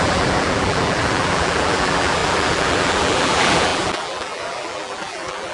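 Sea surf rushing onto a sandy beach, a steady roar of water that swells about three seconds in, then falls away sharply with its low rumble gone.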